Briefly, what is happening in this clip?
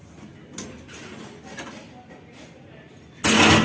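Steel rebar clanking and scraping against a manual ring-bending machine as bent bars are handled and pulled free.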